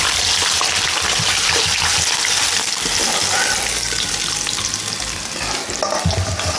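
Chicken pieces sizzling in hot oil and butter in a cast-iron kazan, the sizzle slowly easing off as the chicken is lifted out. A sharp knock near the end.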